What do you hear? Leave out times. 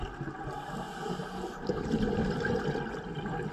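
A scuba diver breathing through an open-circuit regulator underwater.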